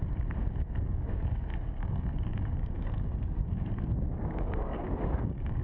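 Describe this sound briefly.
Wind buffeting the camera microphone on a moving bicycle, with the rolling noise of the tyres on asphalt underneath.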